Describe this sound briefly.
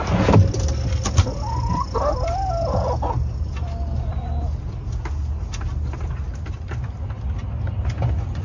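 Chickens clucking in the coop.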